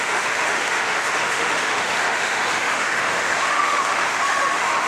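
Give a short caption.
Audience applauding steadily.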